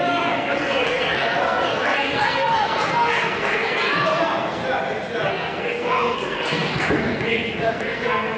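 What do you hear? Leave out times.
Basketball being bounced on a hardwood gym floor, mixed with overlapping voices of players and spectators, all echoing in a large gymnasium.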